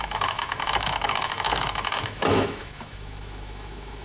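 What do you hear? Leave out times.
A rapid run of evenly spaced clicks ends in a sharp knock.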